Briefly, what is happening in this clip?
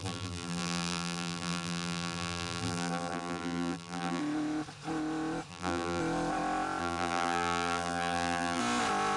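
Caterham R400 engine heard from the cockpit at racing pace, its pitch rising as it accelerates and dropping at each gearchange and lift for the corners.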